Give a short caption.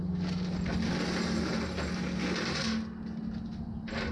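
Plastic bag of 7/16 stainless bolts, nuts and washers crinkling as it is handled and emptied.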